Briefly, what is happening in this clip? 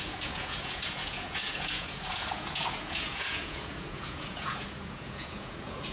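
Pit bull eating dry kibble from a stainless steel bowl: irregular crunching and chewing clicks, with kibble knocking against the metal bowl.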